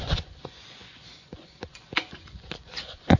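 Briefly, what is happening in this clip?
Handling noise.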